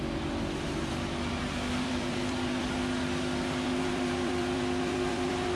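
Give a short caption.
A 20-foot center-console boat's engine being opened up.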